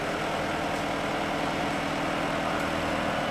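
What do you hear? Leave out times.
Iveco Urbanway 12M city bus heard from inside the passenger cabin while driving: the engine runs steadily under a haze of tyre and road noise.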